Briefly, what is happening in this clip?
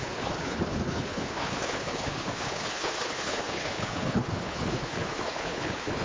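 Hurricane-driven heavy surf crashing and washing against rocky shore and beach, with strong gusty wind buffeting the microphone.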